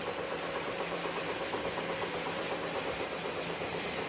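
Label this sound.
cutting machine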